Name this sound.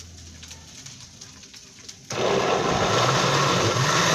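blender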